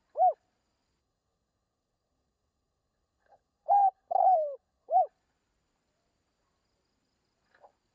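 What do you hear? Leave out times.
Spotted dove cooing.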